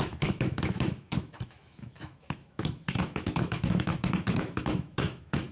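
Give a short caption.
Hands patting and pressing a flour-dusted sheet of tamal masa flat on a work table.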